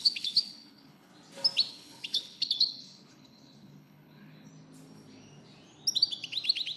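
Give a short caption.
European goldfinch singing.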